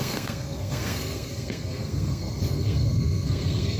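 Soft, uneven handling noise of fingers tying wool yarn and nylon fishing line around a fishing hook, with a few faint small ticks.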